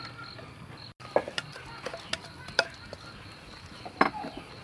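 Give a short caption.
Scattered clinks and knocks of a wooden ladle against a metal cooking pot and a small plate as chili is scraped into the broth and stirred. A steady pulsing insect trill runs underneath.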